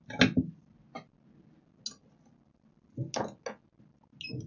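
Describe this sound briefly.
About six sharp, irregular clicks and light clinks from small objects being handled on a workbench.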